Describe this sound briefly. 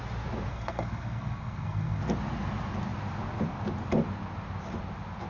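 Scattered light clicks and knocks of a 1995 Dodge Ram pickup's plastic outer door handle being worked loose out of its door opening.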